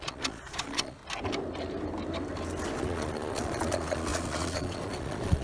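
Gauge 1 live-steam J65 tank locomotive and its train approaching on garden track. Sharp clicks give way to a rolling rumble that grows steadily louder, with a loud clatter near the end as the engine draws close.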